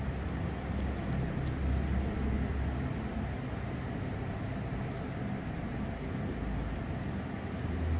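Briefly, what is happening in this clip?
Low, uneven background rumble with a few faint clicks.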